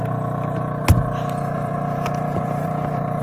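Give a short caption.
Steady mechanical hum of an aquarium filter pump, with several short sharp knocks and taps on top.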